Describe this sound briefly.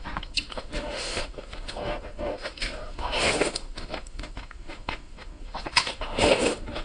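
Close-miked eating sounds: thick noodles in spicy sauce being slurped off chopsticks and chewed, in repeated short wet bursts.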